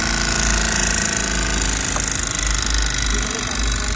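Steady machine hum with a high hiss, running evenly with no clear start or stop.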